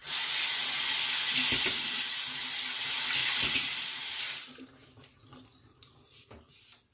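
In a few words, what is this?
water tap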